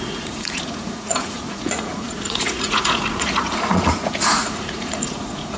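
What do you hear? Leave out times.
Maltese dogs eating dry kibble from clear plastic bowls: irregular crunching and small clicks of kibble and teeth against the bowls, with a few louder knocks.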